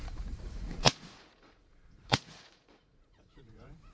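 Two shotgun shots about a second and a quarter apart, the first the louder, fired at a crippled duck on the water to finish it before it dives.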